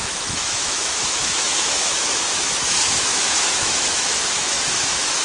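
Ocean surf breaking and washing up on a sandy beach: a steady, even rush of water.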